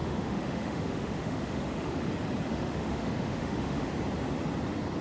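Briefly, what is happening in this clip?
Ocean surf breaking on a sandy beach: a steady, even rush of waves with no pauses.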